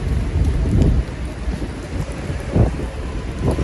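Rain falling on wet pavement, with a low rumble underneath that is heaviest in the first second.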